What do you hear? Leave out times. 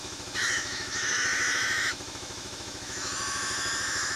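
Feral pig squealing in harsh, repeated bursts while held by pig dogs.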